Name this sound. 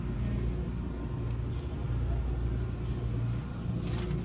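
rumble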